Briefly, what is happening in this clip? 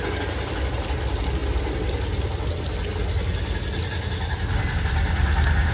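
Battery-powered Bachmann Spectrum 2-6-0 model steam locomotive running on garden track, heard as a steady low rumble from its Soundtraxx sound decoder's speaker and its wheels on the rails.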